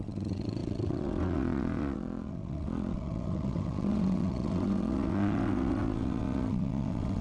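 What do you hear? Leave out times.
Yamaha WR dirt bike engine heard from on the bike, running hard down a trail, its pitch rising and falling over and over as the throttle is opened and shut.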